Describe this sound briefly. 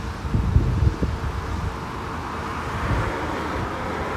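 Road traffic at a busy junction, a low steady rumble of waiting and moving vehicles.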